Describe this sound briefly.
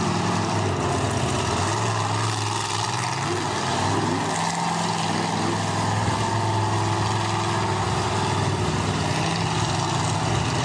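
Monster truck engine revving hard and running at high revs as the truck drives across a dirt arena.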